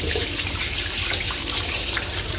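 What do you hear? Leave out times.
Water running from a push-top self-closing basin tap, splashing steadily into a ceramic countertop sink and down the plughole.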